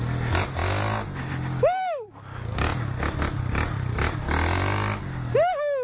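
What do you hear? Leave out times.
A 160 cc single-cylinder motorcycle engine working hard under load, its revs rising and falling as the tyres sink and slide in deep loose sand.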